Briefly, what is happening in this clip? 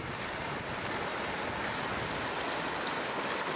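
Floodwater rushing as it pours over the edge of a road, a steady loud rush.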